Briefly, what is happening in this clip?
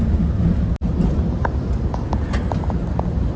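Steady low rumble of a bus running on the road.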